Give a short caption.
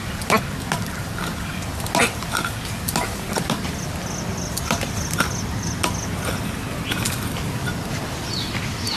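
Small hand hoe chopping into dry, clumpy soil: about ten sharp strikes at irregular intervals, with a longer pause before the last one.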